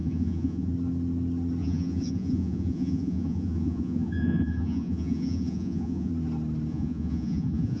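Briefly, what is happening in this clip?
Car being driven, heard from inside the cabin.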